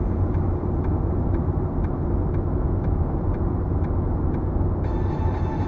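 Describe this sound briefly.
Car cabin road noise at highway speed: a steady low rumble of tyres and engine.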